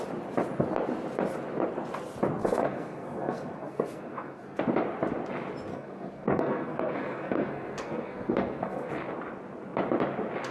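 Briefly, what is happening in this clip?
Many fireworks going off at once.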